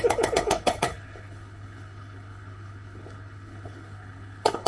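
Metal spoon knocking and scraping butter into a metal baking tin: a quick run of taps for about the first second, then another run near the end.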